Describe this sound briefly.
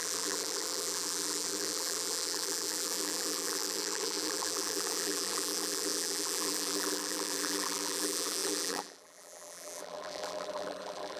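Pulse MIG arc from an HTP ProPulse 200 brazing stainless steel with silicon bronze wire: a steady, high-pitched, pulsing buzz. There are three beads.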